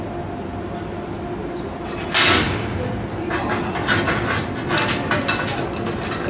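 A laser-cut black steel disc set down onto the cut steel sheet with one sharp metallic clank about two seconds in, followed by a string of lighter clinks and scrapes as the pliers shift the disc over the plate.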